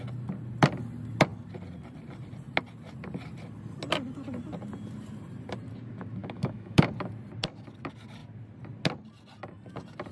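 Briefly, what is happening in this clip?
Cleaver chopping raw chicken into pieces on a plastic cutting board.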